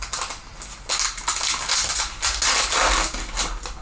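Foil wrapper of a trading-card pack crinkling and tearing as the pack is ripped open and the cards are pulled out. It is a dense run of rustles, loudest about three seconds in.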